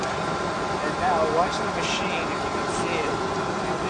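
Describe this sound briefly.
Steady mechanical hum holding several steady tones, with faint voices heard briefly now and then.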